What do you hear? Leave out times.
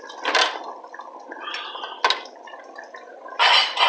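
Metal slotted spoon clinking and scraping against a stainless steel pot as cooked fusilli is tipped into a tomato and minced chicken sauce and stirred in: about four sharp clinks.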